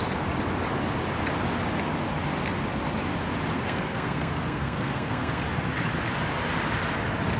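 Steady hum of road traffic, with faint light ticks over it.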